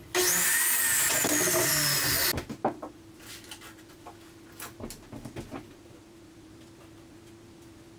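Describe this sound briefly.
Chop saw with a fine trim blade making one cut through trim.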